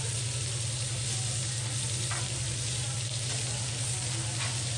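Raw chicken breasts and sliced zucchini and onion sizzling steadily on a hot teppanyaki griddle, over a steady low hum. Two light clicks come about two and a half and four and a half seconds in.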